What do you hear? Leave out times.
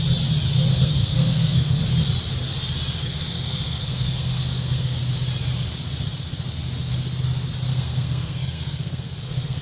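Outdoor summer ambience.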